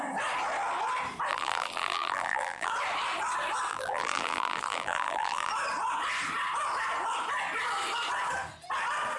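Two fox terriers wrestling, snarling and growling at each other almost without a break, with a few short pauses.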